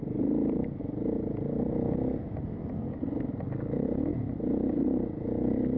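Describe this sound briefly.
A bike descending a stony dirt and gravel race trail: wind on the microphone and the clatter of the bike over rocks and ruts.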